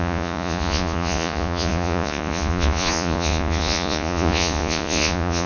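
Rustling and many small clicks as earrings are picked through and handled out of sight, over a steady low hum.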